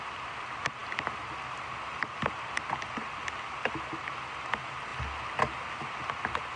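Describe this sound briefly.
Heavy rain falling on a creek's surface: a steady hiss dotted with many sharp, scattered drop hits.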